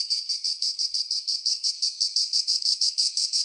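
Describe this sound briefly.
A cicada singing at close range.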